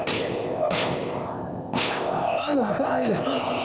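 Three sharp, loud slaps about a second apart, each ringing on in the hall: the crack of lucha libre wrestlers' open-hand chops in the ring. Voices shout in the second half.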